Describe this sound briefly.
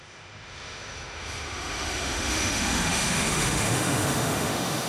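A fixed-wing aircraft flying past.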